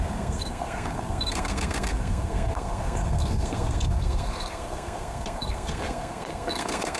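Single-lens reflex camera shutters firing in burst mode: three bursts of rapid clicks, with one sharper single click between the second and third, and short faint high beeps in between.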